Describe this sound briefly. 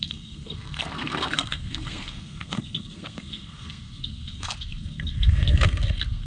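Kayak being paddled on still water: paddle strokes dipping and sloshing.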